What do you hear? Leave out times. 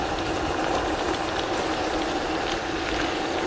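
Bicycle being ridden.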